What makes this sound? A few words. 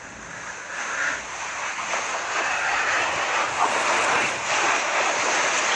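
background noise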